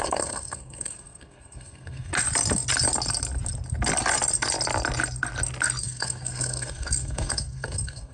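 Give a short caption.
Plastic lattice cat ball with a bell inside jingling and rattling in irregular bursts as a kitten bats it, rolling and knocking against a plastic plant saucer.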